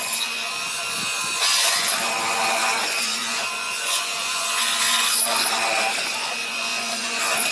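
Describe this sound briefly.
Bench hollow-chisel mortising machine running, its electric motor giving a steady whine as the square chisel cuts into the board.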